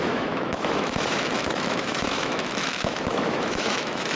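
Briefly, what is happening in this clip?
Consumer firework batteries firing in a finale, with shot after shot launching and aerial bursts crackling densely over one another.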